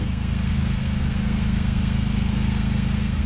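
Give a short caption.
Predator 459cc single-cylinder four-stroke engine running steadily at a constant speed during its break-in run.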